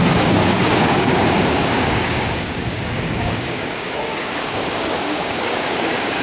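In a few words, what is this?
ocean waves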